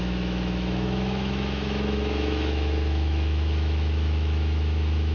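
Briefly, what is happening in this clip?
Pontiac Aztek's 3.4-litre V6 running at raised revs with Seafoam cleaner in it, burning the cleaner off through the exhaust. The revs drop back and climb again several times.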